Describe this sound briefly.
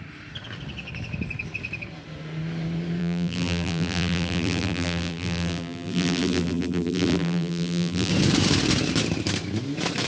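Rally car engines at full race pace.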